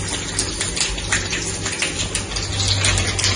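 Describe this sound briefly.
Hot coconut oil spluttering in a kadai as mustard seeds and dried red chillies fry for a tempering, a dense run of irregular crackles and pops over a light sizzle.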